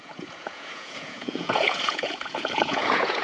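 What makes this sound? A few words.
wading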